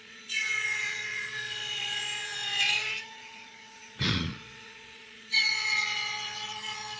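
Table-mounted 2-horsepower router with a raised-panel bit, running at reduced speed and cutting the edge of a panel board on the first pass. The cut runs about half a second in for nearly three seconds, then again from about five and a half seconds in, with a knock between the two cuts.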